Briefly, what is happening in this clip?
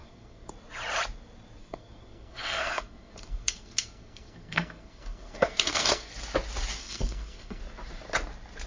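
Cardboard boxes of 2017 Panini Limited football cards being handled: a series of short sliding, rubbing swishes and small taps as the boxes are moved and one is opened.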